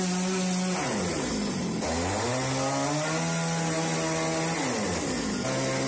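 Two-stroke carving chainsaw cutting wood at high revs. Its engine note falls sharply twice and climbs back each time.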